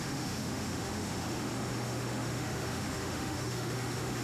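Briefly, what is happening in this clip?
The Nordlicht high-speed catamaran's 5,000 hp engines running at speed: a steady, deafening drone with a low hum, over the rushing hiss of the churning wake.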